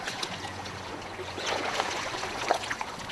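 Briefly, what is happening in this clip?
Flowing river water and water moving around a wading angler's legs.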